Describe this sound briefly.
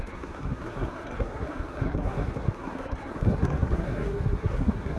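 Fat bike rolling along a packed-snow trail, heard from a camera mounted on the bike: steady noise from the wide knobby tire on snow with scattered ticks and knocks over the bumps.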